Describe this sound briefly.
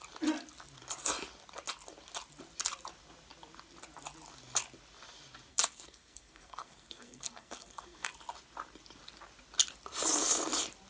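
Close-up eating sounds: chewing and wet mouth smacks as rice and chicken curry are eaten by hand, with many small clicks and squelches.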